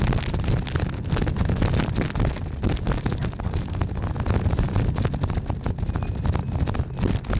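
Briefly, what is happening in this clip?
Wind buffeting the microphone during a bicycle ride, along with clicks and rattles.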